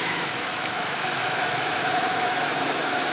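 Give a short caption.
A vehicle passing by.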